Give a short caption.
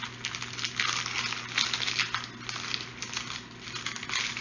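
Small plastic zip bag of uranium glass beads crinkling faintly and irregularly as it is turned and squeezed in the hand.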